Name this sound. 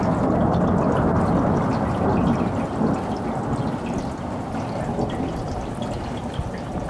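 thunderstorm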